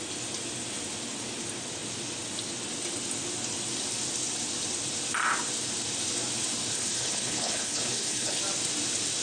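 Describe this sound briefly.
Chopped onion sizzling as it fries in hot oil in a non-stick pan, the sizzle growing gradually louder.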